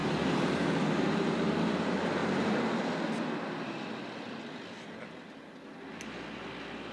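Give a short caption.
Ikarus 250 coach driving past.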